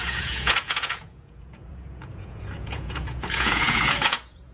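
Handheld power drill driving small screws, its motor running in two short bursts of about a second each, with a whine in the second burst.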